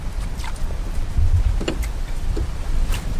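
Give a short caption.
Wind buffeting the microphone, a steady low rumble, with a few scattered faint ticks and small splashes over it.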